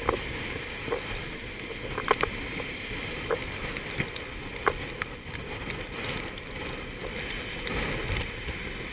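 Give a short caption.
Gale-force wind buffeting the microphone and breaking seas rushing past the stern of a sailboat running downwind, swelling in hissing surges now and then. A few sharp knocks stand out here and there.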